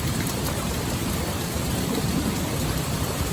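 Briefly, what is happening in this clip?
Steady rush of water spilling over a rock ledge into a river pool.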